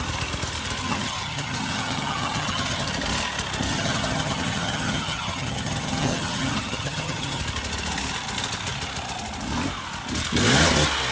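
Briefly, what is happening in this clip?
Enduro dirt bike engines revving and blipping the throttle while riding over rocks, across several spliced clips.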